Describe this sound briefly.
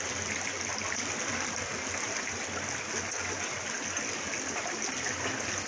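River water running steadily, an even rushing sound that holds throughout.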